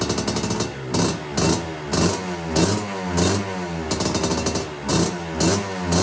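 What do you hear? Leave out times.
Kawasaki KMX two-stroke dirt bike engine warming up: it idles steadily.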